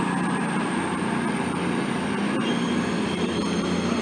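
CrossCountry Class 220 Voyager diesel multiple unit running past along the platform: a steady rumble of its underfloor diesel engines and wheels on the rails. Thin high-pitched squealing joins in about two and a half seconds in.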